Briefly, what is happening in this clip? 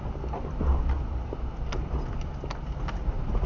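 Off-road vehicle's engine running low and steady as it crawls slowly over a rocky trail, heard from inside the cabin, with scattered clicks and knocks from stones and the bouncing body.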